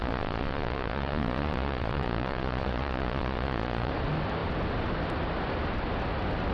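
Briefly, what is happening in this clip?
Waterfall in heavy flow, a large volume of muddy water pouring over rock and crashing below, making a loud, steady rushing sound.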